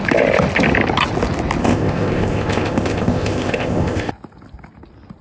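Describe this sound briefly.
Long-distance skate blades gliding and scraping over clear black ice, with ski-pole tips clicking and tapping on the ice.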